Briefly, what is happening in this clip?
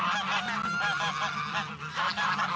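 A flock of domestic geese honking.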